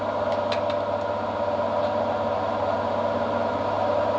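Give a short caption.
Bench mill-drill running with a steady motor and gear hum.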